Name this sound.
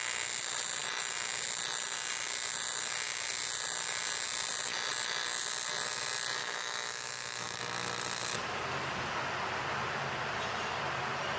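TIG welder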